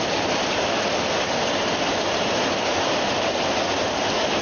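Heavy rain pouring down in a steady, even hiss, with water running off a roof and splashing onto the ground.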